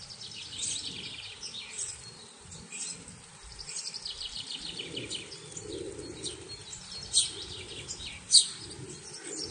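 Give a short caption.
Several songbirds singing in a morning chorus: overlapping trills, twitters and sharp high chirps.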